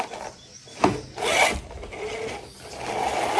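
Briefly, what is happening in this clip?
Redcat Gen 9 RC crawler, fitted with a Hobbywing Fusion Pro motor, climbing a rough OSB wood ramp: the small electric motor whirs while the tyres scrub and rub on the board.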